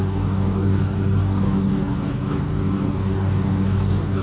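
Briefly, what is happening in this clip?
An engine running steadily with a slowly pulsing hum.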